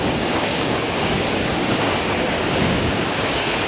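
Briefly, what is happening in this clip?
Ocean surf breaking on the reef edge, with wind buffeting the microphone.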